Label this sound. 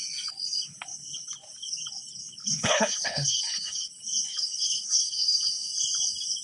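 cricket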